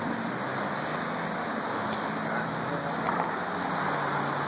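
City street traffic: a steady hum of car engines and tyres, with a low engine drone running under it.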